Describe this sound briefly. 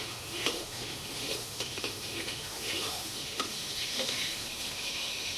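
Hot oil sizzling in a steel wok, with a metal ladle scraping and knocking against the wok.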